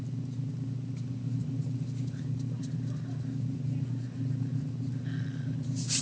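A steady low hum, with a few short, quick rubbing strokes of a pencil's eraser on paper near the end.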